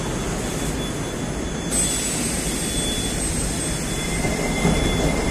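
Steady hum and hiss of an 81-760A "Oka" metro train standing at the platform with its doors open. A thin high whine sets in about two seconds in.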